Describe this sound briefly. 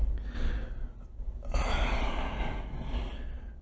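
A man breathing out in a few breathy sighs while stretching his neck and shoulders to relax.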